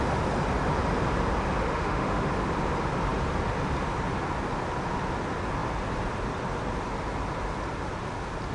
Karlova Ves, Slovenská republika - Lafranconi bridge II
Soundscape next to Bratislava´s Lafranconi bridge